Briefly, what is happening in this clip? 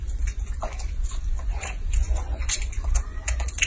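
A young macaque chewing and biting into soft sweet potato: wet, irregular smacks and clicks of its mouth, over a steady low hum.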